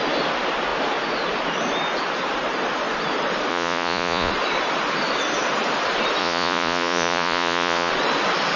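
Steady forest ambience: an even rushing hiss, with faint high bird chirps now and then.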